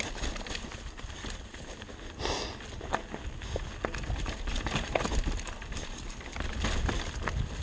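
Mountain bike rolling fast down a rocky, leaf-strewn dirt trail: tyre noise over the ground, with frequent sharp rattles and knocks from the bike over roots and rocks, a brief swish about two and a half seconds in, and wind rumbling on the microphone, louder toward the end.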